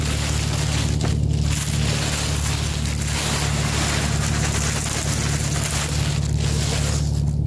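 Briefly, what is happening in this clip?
Used cat litter being poured from a plastic litter box into a plastic grocery bag.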